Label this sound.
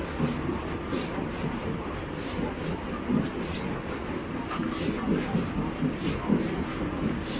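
footsteps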